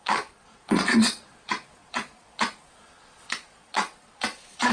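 RTC ghost box sweeping through radio frequencies: short chopped bursts of radio sound and static about twice a second, a few of them carrying brief snatches of voice.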